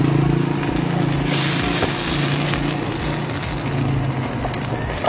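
Suadero (beef) sizzling in a frying pan, with a louder hiss about a second in, over a steady low hum. A short clink near the end.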